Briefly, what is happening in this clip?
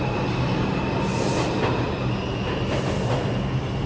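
A New York City subway train running through the station with a steady rumble and low motor hum.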